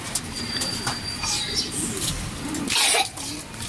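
Racing pigeons cooing low and softly, with a short noisy burst about three seconds in.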